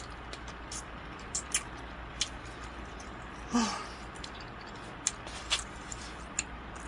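Scattered wet mouth clicks and lip smacks of a man eating barbecue-sauced ribs and licking sauce off his fingers, with one louder mouth sound about four seconds in, over a low steady hum.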